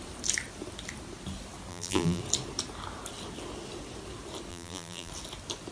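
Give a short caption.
Close-miked chewing of chow mein noodles: wet mouth sounds with irregular sharp smacks and clicks.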